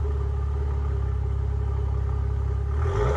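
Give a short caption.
Maserati Ghibli S's twin-turbo V6 heard at its exhaust tips.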